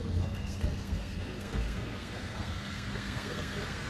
The whole metro trip from Raspail to Trocadéro, Paris. Note the terrible singer around 920. Binaural recording.